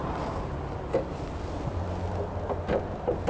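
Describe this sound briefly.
Car bonnet being unlatched and raised: a few sharp clicks and clunks from the release catch and bonnet.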